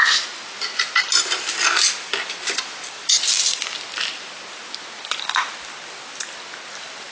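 Chopsticks clicking and scraping in an earthenware pot of samgyetang as they pull at the whole chicken: a scatter of soft clicks and scrapes, with a sharper click about three seconds in.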